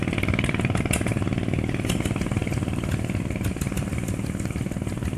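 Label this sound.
boat engine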